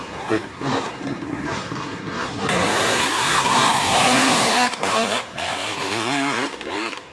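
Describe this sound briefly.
Off-road dirt bike engines revving hard and easing off, the pitch rising and falling again and again as the bikes accelerate and shift on the dirt track.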